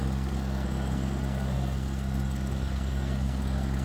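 Turbine helicopter's engine and main rotor running steadily while it sits on the ground, a constant low hum with turbine noise above it.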